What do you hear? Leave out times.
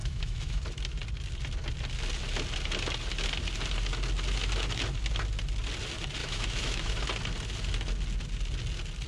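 Small, dry hailstones hitting a car's windshield and roof, heard from inside the moving car as a dense, steady patter of tiny clicks over the low drone of the engine and road.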